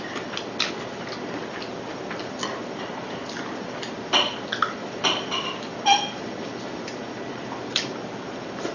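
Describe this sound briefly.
Eating sounds: a person chewing, with small wet mouth clicks, and a few light clinks and a brief scrape of a metal fork on a plate.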